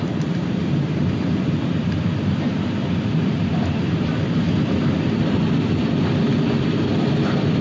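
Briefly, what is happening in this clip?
Steady road noise inside a moving car on a wet highway: the low rumble of tyres on rain-soaked pavement and the engine, slowly getting louder.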